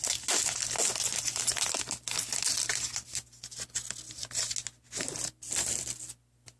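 Shiny foil trading-card pack wrapper being torn open and crinkled: dense crackling for about the first three seconds, then sparser crinkles as the cards are pulled out, stopping shortly before the end.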